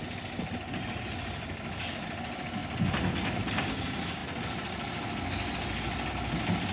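Peterbilt garbage truck with a Labrie Automizer side-loader body, its engine running steadily as the truck rolls slowly closer, getting a little louder about three seconds in.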